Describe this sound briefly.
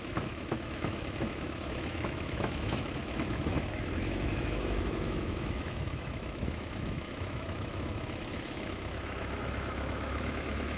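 Pickup truck engine running at low speed along a rough dirt track, with frequent knocks and rattles as the truck bumps over the ruts.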